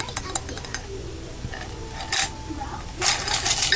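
Light tapping and handling of a ceramic mug packed with paintbrushes: a few soft ticks, one sharp clink that rings briefly about two seconds in, then the wooden brush handles rattling against each other and the mug rim near the end.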